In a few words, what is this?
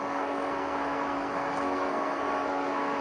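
appliance hum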